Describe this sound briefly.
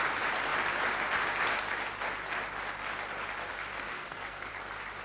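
Theatre audience applauding, the clapping gradually fading away.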